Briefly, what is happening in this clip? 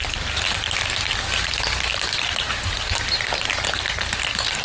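Many cats crunching dry kibble at once: a dense, continuous crackle of small crunches and clicks over a low steady hum.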